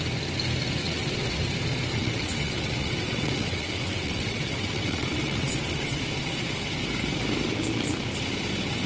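Steady street traffic on wet pavement: car engines running and idling, with tyres hissing on the wet road.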